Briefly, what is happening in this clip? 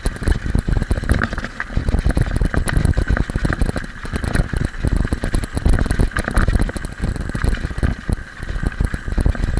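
Mountain bike rolling over a loose gravel road, picked up by a handlebar-mounted camera: a steady rumble of tyres on stones with constant rattling and jolts through the frame.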